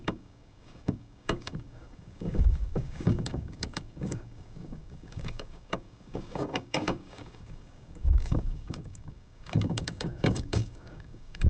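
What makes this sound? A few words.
tools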